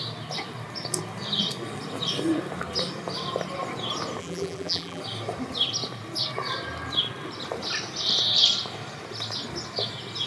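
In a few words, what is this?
bird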